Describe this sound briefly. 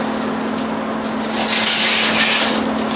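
A hot foil-lined baking pan is pulled out of the oven over the wire rack: several rasping scrapes and rustles and a small click, over a steady low hum.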